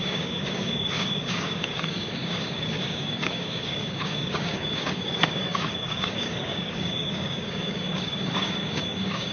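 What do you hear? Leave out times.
A steady high-pitched drone runs throughout.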